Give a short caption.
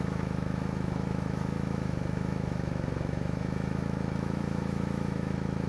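Pressure washer running at a steady pitch, its high-pressure spray hissing against a steel trailer frame to rinse off degreaser.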